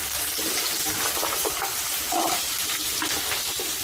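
Sliced onions sizzling faintly in a little hot oil in a ceramic-coated frying pan, with scattered light crackles and a few soft knocks.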